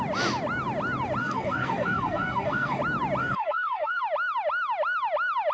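Emergency-vehicle siren on a fast yelp, each sweep falling in pitch, about three a second. The background noise under it drops away about halfway through, leaving the siren alone, and the siren cuts off abruptly near the end.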